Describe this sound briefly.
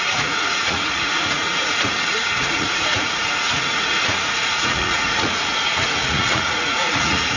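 Standing Norfolk & Western No. 475 steam locomotive venting steam in a steady, loud hiss.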